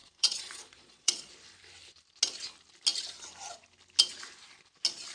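A spatula scraping and knocking against a metal karai, about six strokes, as chunks of potato, cauliflower and fried egg are turned in a thick masala. A short sizzle follows each stroke: the masala is being fried down on low heat.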